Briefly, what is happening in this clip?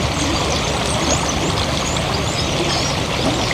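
Small river running: a steady babble of flowing water, with faint short high chirps scattered through it.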